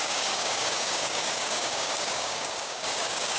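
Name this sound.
rain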